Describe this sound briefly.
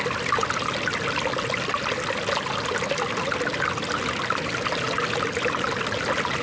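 Shallow, rocky stream flowing and trickling over stones: a steady rush of water with constant small gurgles and splashes.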